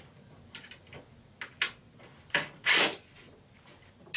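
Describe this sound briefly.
Cordless impact driver in a dozen or so short trigger bursts.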